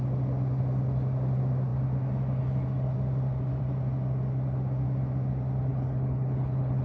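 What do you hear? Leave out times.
City bus engine running at an unchanging pitch, a steady drone with an even rumble, heard from inside the passenger cabin.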